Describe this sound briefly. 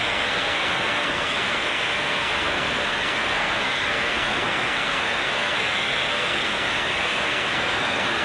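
HSD Viper 75mm electric ducted fan, heard from on board the model jet.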